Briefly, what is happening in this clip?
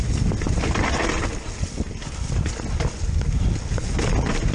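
Wind buffeting the microphone over the rumble of a Giant Stance E+ electric mountain bike's tyres on rough dirt singletrack at speed, with scattered sharp knocks and rattles as the bike hits bumps.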